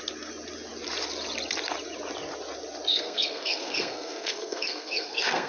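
Footsteps crunching and snapping on dry leaves and twigs, with a bird chirping a run of short, quick high notes about halfway through.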